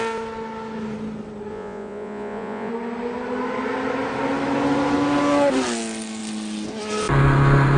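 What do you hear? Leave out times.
Sport motorcycle engine heard on board while riding.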